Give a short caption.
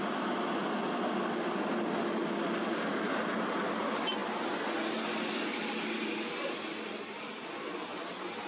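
Heavy Scania diesel tractor-trailer trucks hauling heavy equipment on low-loader trailers drive past: engines running and tyres rolling on the road, with a motorcycle passing among them.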